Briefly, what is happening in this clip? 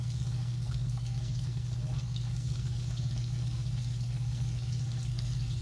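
Potato-filled corn tortilla tacos frying in shallow oil in a skillet: a steady sizzle with fine crackling. Under it runs a steady low hum.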